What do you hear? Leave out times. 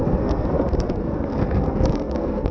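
Wind buffeting the microphone of a camera riding on a racing bicycle, mixed with tyre and road rumble. A steady hum holds one pitch underneath, with scattered small clicks.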